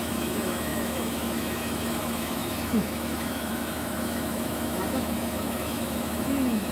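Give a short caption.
Small coffee-processing machine running steadily: a constant motor hum under an even whirring, rushing noise.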